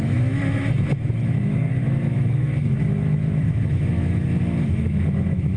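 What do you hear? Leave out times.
Rally car engine heard from inside the cockpit, running hard with the revs rising and falling.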